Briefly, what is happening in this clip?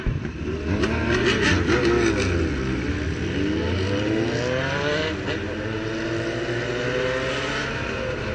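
Motorcycle engines on a group ride.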